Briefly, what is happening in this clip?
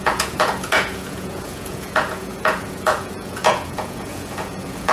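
Hand screwdriver turning a screw into the plastic handle of a dry iron: about ten sharp clicks at uneven intervals as the tip works the screw.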